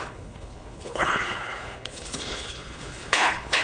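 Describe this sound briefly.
Gloved hands working a nylon-braided fuel hose into an AN hose-end fitting by hand: scattered rubbing and scraping noises with a few light clicks.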